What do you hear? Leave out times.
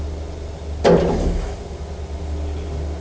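Old Schindler single-speed lift: the motor hums low and steady as the car travels.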